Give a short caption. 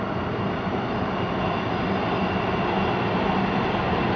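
Metro train approaching on an elevated track: a steady rumble with a hum that grows gradually louder.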